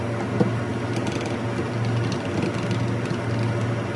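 A NuPhy Air60 v2 low-profile mechanical keyboard is set down on a desk with one knock about half a second in. Its keys are then tapped in a run of short, light clicks, over a steady low hum.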